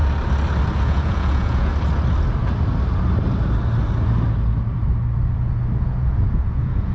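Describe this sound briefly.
Semi-truck diesel engines running loud through big exhaust pipes.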